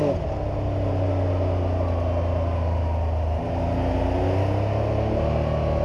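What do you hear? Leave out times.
Can-Am Maverick X3 XRC Turbo RR side-by-side driving, its turbocharged three-cylinder engine revving up and falling back again and again.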